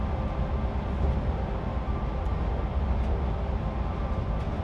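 Steady road and engine rumble heard from inside a vehicle moving at highway speed.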